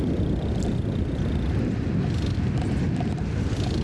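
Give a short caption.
Wind buffeting a moving camera's microphone: a steady, loud low rumble.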